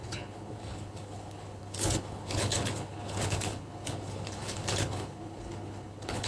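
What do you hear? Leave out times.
Shredded cabbage crackling and rustling faintly as hands press it down into a pot, in short scattered clusters.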